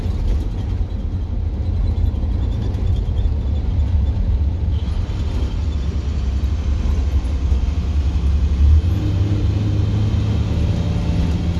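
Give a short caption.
Straight-piped International DT466E six-cylinder turbodiesel pulling down the road, heard from the driver's seat as a loud, steady, deep exhaust rumble.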